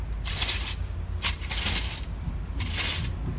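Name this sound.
rake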